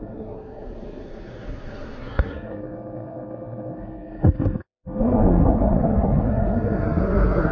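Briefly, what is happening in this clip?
Creek water flowing around a kayak as it is paddled through a calm pool, with a few sharp knocks.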